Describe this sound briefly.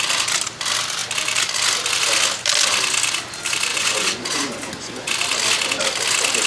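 Many press camera shutters firing in rapid bursts.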